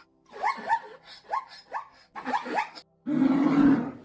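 Zebra barking calls: a quick run of short yelps, each rising in pitch. About three seconds in they give way to a deep, rough bear growl.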